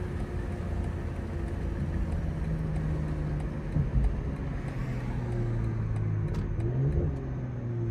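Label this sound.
car engine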